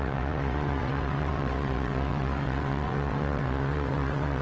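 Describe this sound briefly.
Airboat engine and air propeller running at a steady cruising speed, with an even low pulsing.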